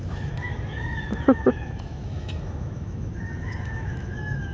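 Two faint rooster crows, each a long held call of about a second and a half, the second starting about three and a half seconds in. Two short sharp clicks come near the end of the first crow.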